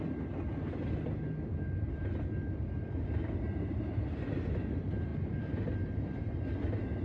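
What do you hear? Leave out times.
Double-stack intermodal freight cars rolling past over a grade crossing: a steady rumble with wheels clacking over rail joints.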